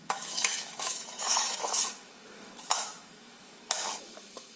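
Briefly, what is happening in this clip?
Panch phoran whole spices sizzling and crackling in hot mustard oil while a metal spoon stirs and clinks sharply against the pan several times.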